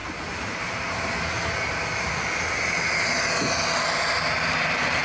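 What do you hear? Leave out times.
Model railway locomotive running.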